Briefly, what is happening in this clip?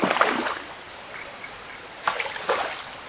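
Water splashing and sloshing in irregular bursts in a shallow stream: a hooked fallfish thrashing at the surface as it is reeled in, and wading steps through the water. A faint steady stream flow sounds underneath.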